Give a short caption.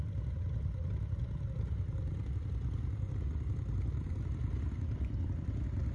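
Two Harley-Davidson V-twins running through custom exhausts.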